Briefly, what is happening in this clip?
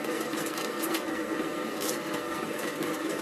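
A steady small-motor hum, unchanging throughout, with faint light scratching and ticks over it.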